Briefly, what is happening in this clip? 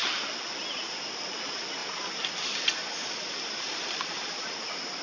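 Outdoor ambience: a steady high-pitched hiss.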